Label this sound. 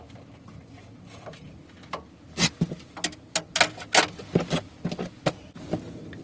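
metal tools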